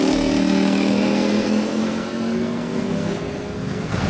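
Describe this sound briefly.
Sport motorcycle engines passing through mountain-road bends one after another, revving up and down through the gears, with the engine note rising and falling.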